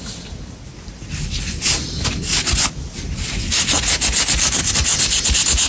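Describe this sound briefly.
Small paintbrush working dark stain into a carved black walnut handle: soft, quiet rubbing strokes of the bristles on the wood, with a couple of light ticks.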